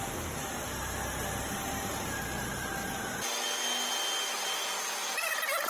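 Volvo S80 2.5 turbo's five-cylinder engine idling steadily just after start-up. The engine sound cuts off abruptly about three and a half seconds in, leaving quieter room noise.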